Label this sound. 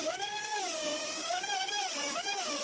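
router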